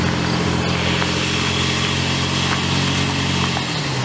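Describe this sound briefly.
A 4x4's engine running under load in four-low while dragging a fallen tree hooked to its trailer hitch.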